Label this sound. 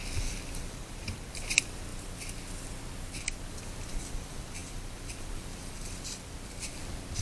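footsteps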